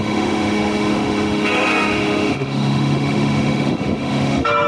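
Tow boat's engine running steadily under load as it pulls a wakeboarder, with water rushing in the wake. About two seconds in there is a brief burst of noise, and near the end a loud steady held tone cuts in suddenly.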